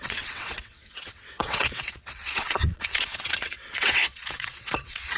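Gloved hands scraping and rubbing soil off a freshly dug glass bottle, with three sharp knocks among the scratchy handling noise.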